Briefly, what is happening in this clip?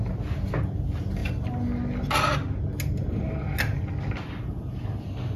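A few faint clinks and short rustles of steel spoons and forks handled in a wooden cutlery holder.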